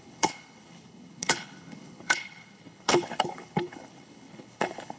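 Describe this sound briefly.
Chopping blows into wood as a small log is split with a heavy bowie knife.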